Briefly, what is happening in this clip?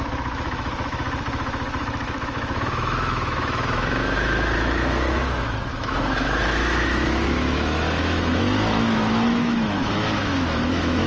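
Motorcycle engine running while the bike is ridden.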